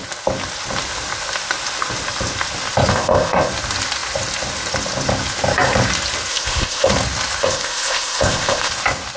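Minced beef and chopped onion sizzling in hot oil in a pan while a wooden spoon stirs and scrapes through them now and then, the meat browning. The sound drops out briefly near the end.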